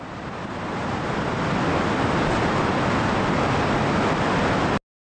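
Creek water rushing at high flow, a steady even rush, fading in over about two seconds and then cutting off abruptly near the end.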